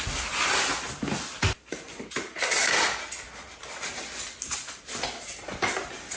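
Handling noises of a paint roller: scuffing and rustling as a roller cover is handled and slid onto a wire roller frame, with a sharp knock about two and a half seconds in.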